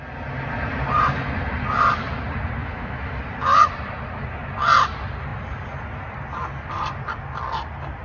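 A crow cawing: four loud single caws spaced about a second apart, then several fainter, shorter calls near the end, over a steady low background rumble.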